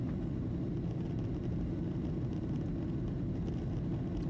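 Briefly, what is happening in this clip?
Steady, deep cabin noise of a Boeing 737 in flight: its jet engines and the air rushing past, heard from a window seat inside the passenger cabin.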